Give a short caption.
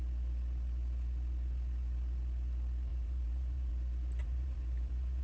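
Steady low hum with a ladder of evenly spaced overtones, unchanging throughout: background noise on the recording.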